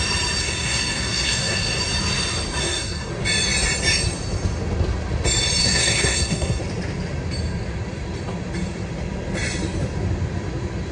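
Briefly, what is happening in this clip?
Freight train of tank cars rolling past, a steady rumble of wheels on rail.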